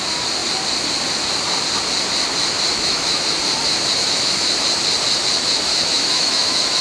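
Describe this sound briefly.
Cicadas droning in a steady, high, pulsing chorus over an even rushing hiss.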